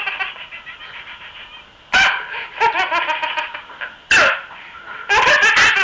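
A baby laughing in repeated runs of short, rapid pulses, broken by three sudden, very loud sharp sounds.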